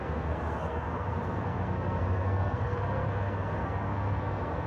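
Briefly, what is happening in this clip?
Trains standing at a railway station platform, giving a steady mechanical hum with no distinct events.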